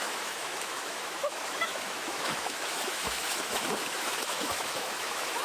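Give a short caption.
River water running steadily.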